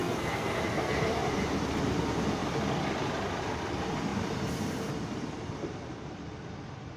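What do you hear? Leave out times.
Class 150 Sprinter diesel multiple unit running in close past along the platform, its diesel engine and wheels on the rails building up, peaking and fading as it slows to stop at the station.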